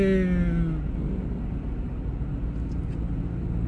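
Steady low rumble of a car driving, heard from inside the cabin: engine and tyre noise on the road. A drawn-out, falling vocal hesitation fills the first second.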